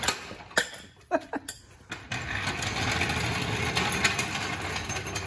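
Steel floor jack clanking a few times as it is handled, then rolling across a concrete floor on its wheels with a steady rattle from about two seconds in.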